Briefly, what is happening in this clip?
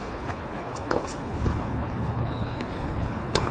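Tennis balls struck by a racket and bouncing on a hard court during a rally.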